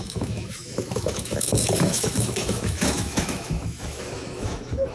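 Portidoodle puppies scampering in play on a wood-look floor: a busy patter of paws and clicking claws with scuffling.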